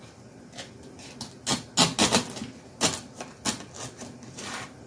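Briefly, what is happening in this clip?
Crisp rustling and crackling of coconut palm leaf strips being bent into loops and handled on a floral foam block, in short spells several times over.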